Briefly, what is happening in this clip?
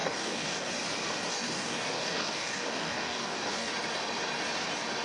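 Freight train cars rolling past, a steady, loud noise of steel wheels running on the rails.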